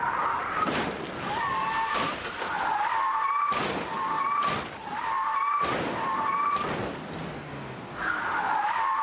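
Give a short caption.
Austin Montego's tyres squealing in a series of long, wavering squeals as the car is slid through a handbrake-turn parking attempt.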